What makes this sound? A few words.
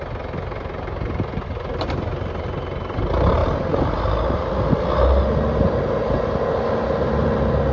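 tractor engine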